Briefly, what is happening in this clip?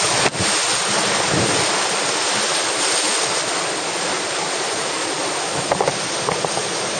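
Rushing whitewater of a small creek's rapids, heard close up from the kayak as it runs the drops.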